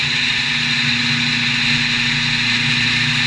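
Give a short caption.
CNC milling machine running: a steady high whine over a hiss.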